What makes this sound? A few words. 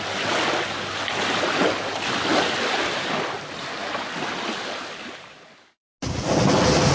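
wind and water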